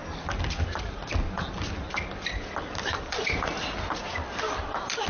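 Table tennis rally: the ball clicking sharply off the rackets and the table in quick succession, a few hits a second.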